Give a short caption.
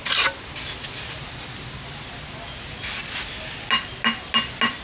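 Clusters of sharp knocks and clinks from hand tools striking, several with a brief ring.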